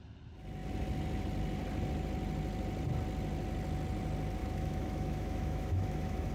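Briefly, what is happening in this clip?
Mobile power generator running steadily close by.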